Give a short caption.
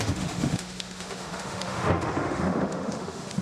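Thunderstorm.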